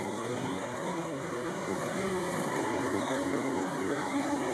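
A steady mechanical hum of a motor running, holding one even pitch throughout.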